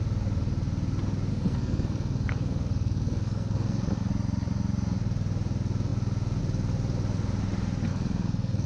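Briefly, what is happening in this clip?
Small outboard motor pushing a wooden longboat upriver, running steadily with small shifts in pitch.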